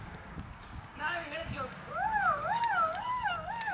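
A high, wavering vocal wail: after a short burst of voice sounds about a second in, a single voice swoops up and down about four times in a row.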